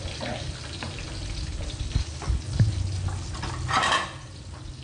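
Thick coconut-cream sauce sizzling and bubbling in a frying pan while a spoon stirs and scrapes through it. A brief, louder scrape comes about four seconds in, after which the sizzling is quieter.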